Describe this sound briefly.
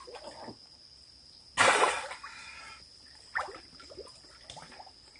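Water splashing and sloshing as a person moves in shallow water among mangrove roots, in several short bursts.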